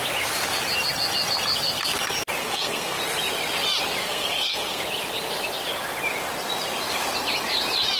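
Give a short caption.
Many wild birds singing together.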